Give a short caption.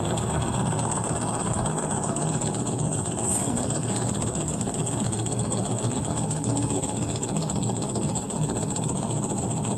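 Small brass model Stirling engine running steadily, its tandem crankshaft gears and linkages making a fast, even, faint ticking clatter.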